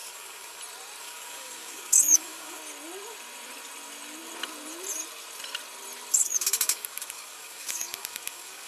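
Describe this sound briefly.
Wire mesh of a cage trap being bent and worked by hand: short, sharp, high squeaks and scrapes of wire rubbing on wire, scattered through.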